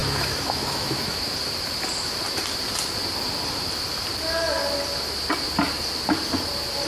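Steady high-pitched buzz of forest insects, with a few sharp clicks scattered through it and a brief faint chirping call about four and a half seconds in.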